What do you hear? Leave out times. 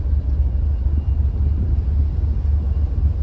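Steady low rumble on the open deck of a ferry under way, with wind buffeting the microphone over the ship's engine noise.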